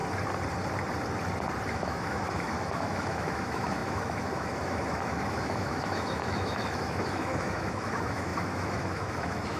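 Steady background hiss of a large indoor space, with a few faint clicks and ticks scattered through it.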